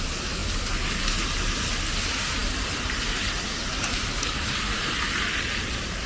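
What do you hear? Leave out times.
Rainy city street: a steady hiss of rain and tyres on wet asphalt over a low rumble.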